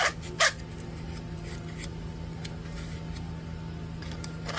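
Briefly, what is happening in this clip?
Hand tool scraping around the inner edge of a copper pipe to clean it before soldering: about eight short, sharp scraping strokes in quick succession, a pause.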